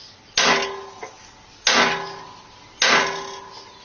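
A hammer strikes a steel punch held against a rusted pivot pin three times, about a second apart, driving at the pin to knock it out of its bracket. Each blow is a sharp metallic strike that rings briefly and dies away.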